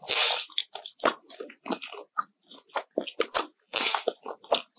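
Close-miked chewing: irregular sharp crunches and wet mouth clicks, with a couple of longer crackly stretches, one near the start and one about four seconds in.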